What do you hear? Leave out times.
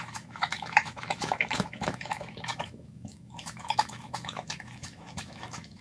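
A dog eating chicken, rice, beans and tendons from a plastic tub.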